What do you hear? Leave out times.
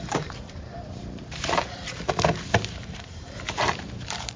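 A plastic tub scooping and scraping dry dairy meal off a crinkly foil-lined plastic sheet: rustling and crinkling of the sheet with the scrape and pour of the meal, in irregular bursts.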